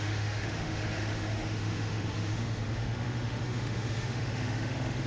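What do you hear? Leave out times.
Engine of a moving vehicle running at speed under heavy wind noise on the microphone.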